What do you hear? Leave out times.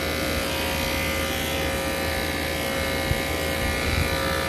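Corded electric hair clippers buzzing steadily as they cut through hair.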